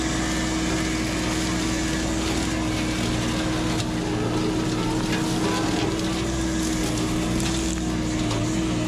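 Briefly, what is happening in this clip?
CAT 304 mini excavator running a Blue Diamond hydraulic brush cutter, a steady whine over the diesel engine as the head mulches brush and wood.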